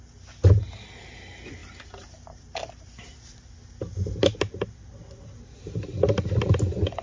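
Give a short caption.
Glass marbles and milled charcoal handled out of a rock-tumbler drum and sifted through a metal mesh strainer: scattered knocks and rattles.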